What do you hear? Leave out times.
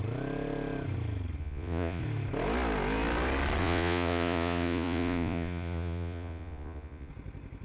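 Kawasaki Ninja 300 parallel-twin engine under way, its pitch repeatedly rising and falling as the bike accelerates and eases off. The engine drops quieter briefly several times.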